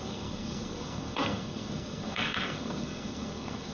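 Snooker cue tip striking the cue ball once, then about a second later two sharp clicks of balls colliding a fraction of a second apart, over a hushed arena.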